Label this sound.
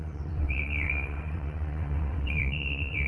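bird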